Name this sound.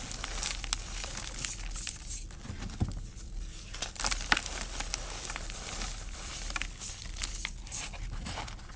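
chalk crushing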